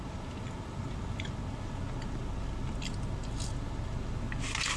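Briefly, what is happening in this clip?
A person chewing and biting McDonald's french fries close to the microphone, with soft crunches and wet mouth clicks coming in irregular spells, a few of them louder. A steady low hum runs underneath.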